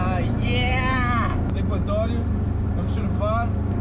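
Steady low engine and road drone inside a small car's cabin while it is driven, with a man's drawn-out, wordless vocal calls rising and falling in pitch, near the start, about a second in and again near the end.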